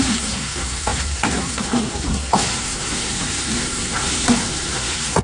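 Scrambled eggs with diced tomato and onion sizzling steadily in a nonstick frying pan while a wooden spatula stirs them, scraping and tapping against the pan many times, with one louder knock near the end.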